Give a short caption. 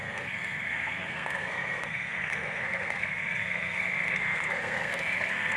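Radio-controlled toy dump truck's small electric motor and gears whirring as it drives over paving stones, getting louder as it comes closer.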